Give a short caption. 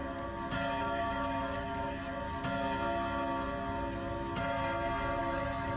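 ODO 54/8 French wall clock's eight-hammer rod-gong block (seven steel rods and one brass rod) striking.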